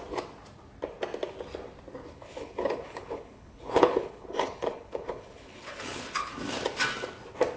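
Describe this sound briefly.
Irregular metallic clinks and rattles of a 5 mm hex key and steel bolts as the timing belt cover bolts are undone on a Ducati Monster 696 engine.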